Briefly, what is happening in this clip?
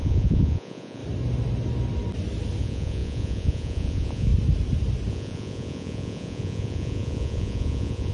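Wind buffeting the microphone.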